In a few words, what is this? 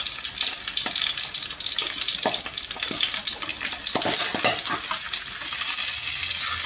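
frying fish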